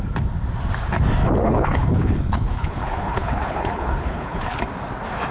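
Freestyle scooter's 110 mm wheels rolling over skatepark concrete, a steady rumble mixed with wind buffeting the camera, and a few sharp clicks as the wheels cross joints and cracks in the concrete.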